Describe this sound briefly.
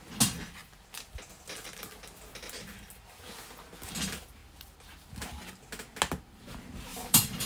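Trading cards and plastic card sleeves being handled on a tabletop.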